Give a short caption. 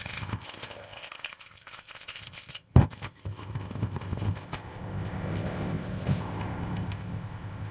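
Metal starter-motor parts clinking, knocking and scraping on a steel workbench as they are handled and cleaned, many sharp clicks over a steady noisy background.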